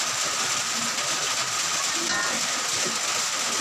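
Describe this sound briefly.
Stainless steel basin and cleaver clinking and knocking now and then while a slippery eel is handled and scraped clean, over a steady hiss.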